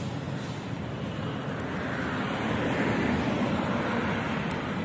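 Street traffic: a car drives past on the road with engine and tyre noise, swelling about halfway through.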